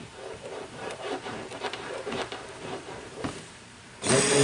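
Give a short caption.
Handheld stick blender running in a plastic tub of oils and lye solution, blending cold process soap batter. It runs in bursts.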